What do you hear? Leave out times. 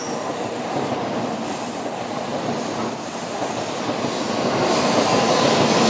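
N700-series Shinkansen train rolling past on the rails: a steady rumble of wheels and running gear.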